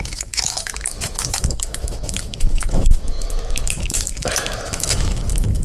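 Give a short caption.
Plastic packaging crinkling and crackling as batteries are unpacked and handled.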